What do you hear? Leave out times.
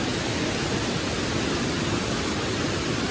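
Steady rush of a fast river running over rocks and rapids, an even, unbroken water noise.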